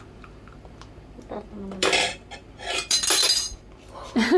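Spoon scraping and clinking against a clear plastic bowl as slime is stirred, in two short bursts about two and three seconds in.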